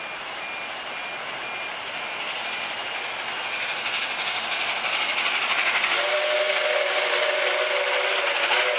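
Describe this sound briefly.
A heritage steam special led by NSW 59 class locomotive 5917 approaches and runs through the station.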